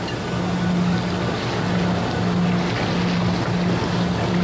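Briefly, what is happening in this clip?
Steady low mechanical hum with a slight pulse to it, over a haze of outdoor background noise.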